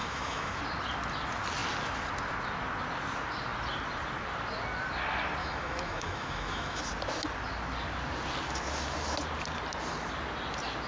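Steady outdoor background noise with two sharp clicks, the second about two seconds after the first, and a few fainter ticks.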